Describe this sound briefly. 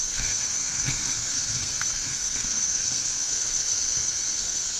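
A steady, high-pitched chorus of insects, with a few short clicks from a spinning reel being handled.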